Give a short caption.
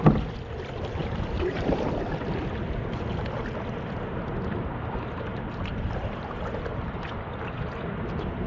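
Kayak moving through choppy water.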